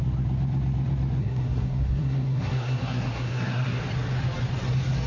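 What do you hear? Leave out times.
Classic cars and hot rods rolling slowly past at low speed, their engines idling with a steady deep rumble.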